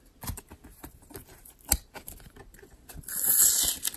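Blue painter's tape being peeled off a plastic card top loader, a rasping strip of noise about three seconds in that lasts nearly a second. Before it, a few light clicks and taps of the plastic holders being handled.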